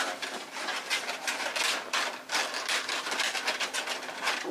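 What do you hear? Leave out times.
Stiff drafting-vellum panels of a paper lampshade rustling and crinkling as the shade is handled and a lamp cord is worked inside it, with scattered sharp clicks and taps.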